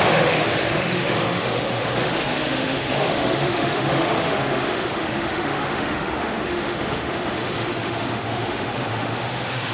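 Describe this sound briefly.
Racing kart engines running as a pack laps a dirt oval.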